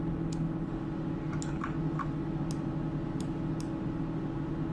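Computer mouse and keyboard clicks: about eight sharp, irregularly spaced clicks as buttons, the scroll wheel and the Shift key are pressed, over a faint steady low hum.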